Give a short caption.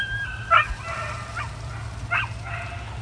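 A German wirehaired pointer puppy whining faintly in a string of short high notes while holding point.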